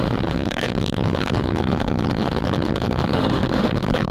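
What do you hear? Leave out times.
Diamond DA20 Eclipse's four-cylinder piston engine and propeller running, heard loud and steady from inside the cockpit as the plane rolls down the runway. A few brief higher-pitched swishes sound over it.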